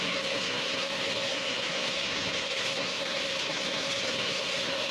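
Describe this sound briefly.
Light-sport aircraft engine running at idle under a loud rush of airflow as the plane glides in on final approach with full flaps.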